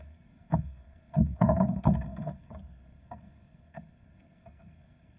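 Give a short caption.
Clicks, knocks and rubbing from handling on a fishing kayak as a fish is landed and unhooked.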